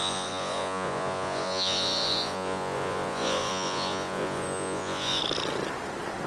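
A domestic cat purring softly and steadily while dozing. Short faint high chirps come in about every second and a half.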